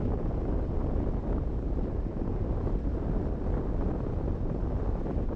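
Steady wind noise on a helmet-mounted camera microphone while riding a BMW G650 GS motorcycle at highway speed, with the bike's running engine and road noise underneath.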